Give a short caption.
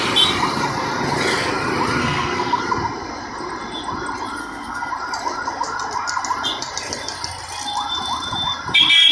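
A siren sounding in runs of fast, repeated rising-and-falling whoops that stop and start several times, over a steady low road-traffic rumble.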